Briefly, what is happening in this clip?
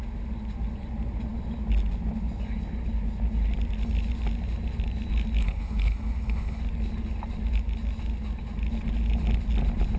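Steady low drone of road and engine noise heard inside the closed cabin of a 2011 Subaru STI, with the air conditioning running.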